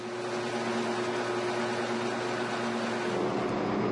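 Electric cacao grinder running with a steady motor hum as it grinds cacao nibs into paste; the hum's tone shifts slightly about three seconds in.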